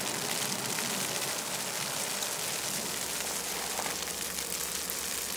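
Steady soft hiss of quiet outdoor night ambience in falling snow, with a low distant rumble coming in about three seconds in.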